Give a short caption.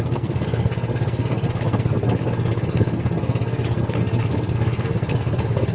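Motorized outrigger boat (bangka) engine running at a steady, unchanging speed under way, heard loud from on board.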